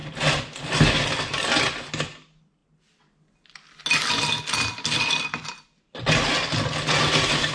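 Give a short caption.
Cooked cockle and clam shells clattering and clinking against each other and a ceramic dish as they are transferred from the pot.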